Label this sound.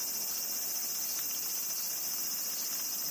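insects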